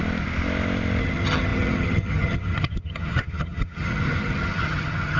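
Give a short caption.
Motocross bike engine revving up and down as the rider races over the dirt track, pitch rising and falling early on.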